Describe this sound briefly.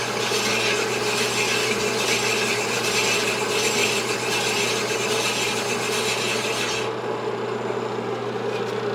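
Sunnen honing machine honing a Yamaha 250 two-stroke motorcycle cylinder: the abrasive stones rasp against the bore as the cylinder is worked back and forth on the spinning mandrel, over the machine's steady motor hum.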